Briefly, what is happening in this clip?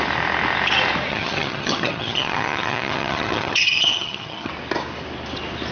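A steady background hum of city noise.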